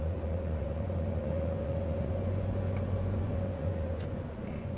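Steady road and engine noise inside a moving Hyundai Starex camper van: a low rumble with a faint steady higher hum over it.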